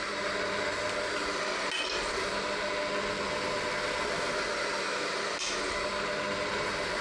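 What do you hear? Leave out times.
Handheld electric mixer switching on and running steadily with a whine, its beaters working a crumbly dough in a stainless steel bowl.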